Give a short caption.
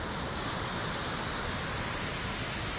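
Oshinkoshin Falls, a large waterfall, giving a loud, steady rush of falling water.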